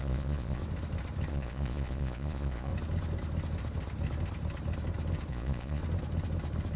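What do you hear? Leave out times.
1966 Plymouth Barracuda's 318 two-barrel V8 running steadily at idle, heard from behind the car at the tailpipe.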